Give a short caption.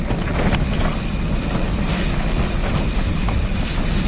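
Riding noise from a gravel bike on an off-road track.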